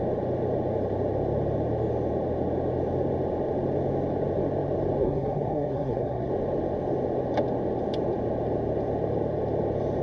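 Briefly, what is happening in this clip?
A car's engine and road noise heard from inside the cabin while it drives, the engine note rising and falling as it speeds up and slows. A few light clicks break in now and then.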